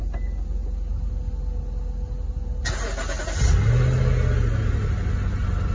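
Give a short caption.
Lexus GX460's 4.6-litre V8 being remote-started from the key fob.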